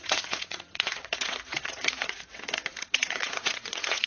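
Foil blind bag crinkling and crackling as it is pulled open by hand, with dense irregular crackles all through.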